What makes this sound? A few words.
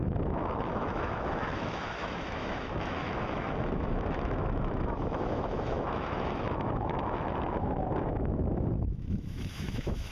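wind noise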